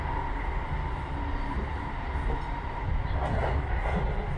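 Electric commuter train on the JR Tokaido Line running along the track, heard from inside the passenger car: a steady low rumble of wheels on rail with a faint steady whine, briefly louder about three seconds in.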